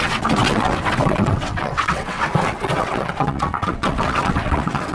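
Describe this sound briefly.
Dogs playing with a large orange ball on a wooden deck. An irregular run of knocks, thumps and scrapes as the ball is pushed and bumped about, mixed with the dogs' own noises.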